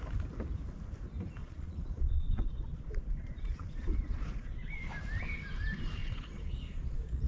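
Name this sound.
wind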